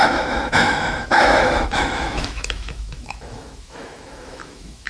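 A person breathing heavily close to the microphone, with three loud breaths in the first two seconds. Then faint scattered clicks and taps, with one sharper click near the end.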